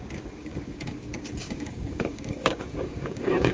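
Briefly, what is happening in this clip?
Handling noise from a fishing rod and reel being lifted out of a cardboard box and bubble wrap and moved among gear in a car boot: scattered clicks, knocks and rustles of cardboard and plastic.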